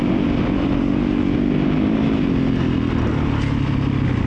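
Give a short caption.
A motor vehicle's engine running under load, its pitch repeatedly rising and falling as it revs up and eases off, with rattling over the top.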